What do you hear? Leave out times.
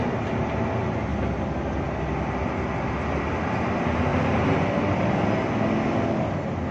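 Hino AK8 bus's six-cylinder turbo-diesel engine running under way, heard from inside the cabin together with road noise, its pitch rising and falling as the bus gathers and loses speed.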